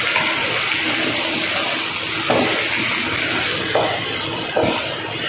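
Boiled black chickpeas and onions sizzling in oil in a pan as a wooden spatula stirs them: a steady hiss with a few soft scrapes of the spatula.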